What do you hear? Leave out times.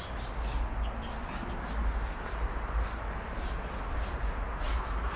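Outdoor ambience on a walk through a park: a steady low rumble.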